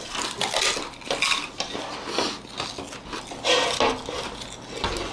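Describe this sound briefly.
People biting and chewing crisp tube-shaped dhungre chips (finger chips), an irregular run of sharp crunches and crackles.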